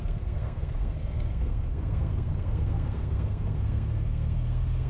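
Engine of a 1984 Daihatsu Hijet 1000, a small 1.0-litre three-cylinder, heard from inside the cab while driving: a low, steady rumble. It dips briefly around a gear change near the start, then grows a little louder about two seconds in as the van pulls on.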